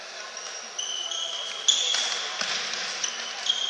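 Athletic shoes squeaking on a hardwood sports-hall floor as players run and turn, many short high squeaks overlapping, with sharp knocks about one and two seconds in.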